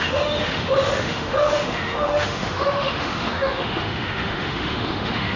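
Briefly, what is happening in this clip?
Birds calling over a steady background hum.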